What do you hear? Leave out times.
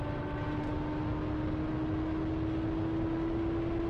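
Inside a Saab 9-5 Aero at high motorway speed.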